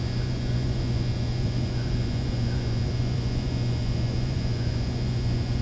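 Steady low electrical hum with a faint, even high whine and hiss: the room tone of the gym, with no events.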